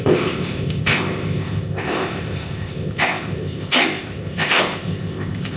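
A steady, high insect trill runs throughout. Footsteps sound over it, about one a second, as a person walks along a tiled terrace.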